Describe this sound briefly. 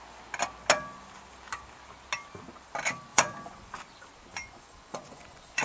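Steel cross wheel brace clinking against the wheel bolts of a car's rear wheel as it is fitted and turned.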